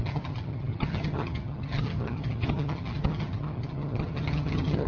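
A small dog playing with a balloon on a wooden floor: dog sounds over a rapid, irregular run of knocks and scuffles, with heavier thumps about one and two seconds in.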